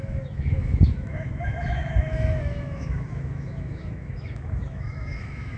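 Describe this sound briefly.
Chickens calling: two drawn-out, gliding calls.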